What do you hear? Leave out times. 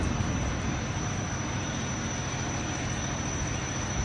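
Steady low rumble.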